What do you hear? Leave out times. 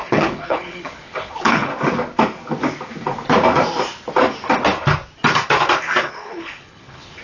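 Hollow plastic toddler slide knocking and bumping as a toddler climbs its steps and hauls himself over the top by the handles: a run of irregular knocks.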